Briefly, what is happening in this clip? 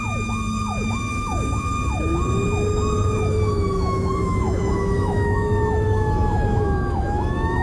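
Fire rescue truck's siren heard from inside the cab while under way.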